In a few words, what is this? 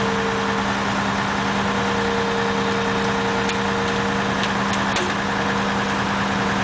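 truck engine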